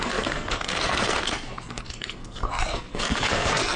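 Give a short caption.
Close-up crunching and chewing from a cat-meme clip of a cat eating a crunchy snack, dense crunches following one another with no pause.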